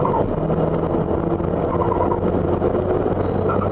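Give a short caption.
Isuzu D-MAX race pickup's 3.0-litre four-cylinder common-rail turbo-diesel, heard inside the cabin, pulling hard up through the gears with breaks in its note at each shift.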